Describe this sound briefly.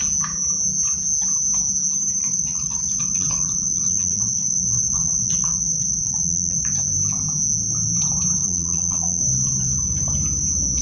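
Crickets trilling in a steady, high-pitched chorus, with scattered short clicks from a pitbull puppy chewing raw meat.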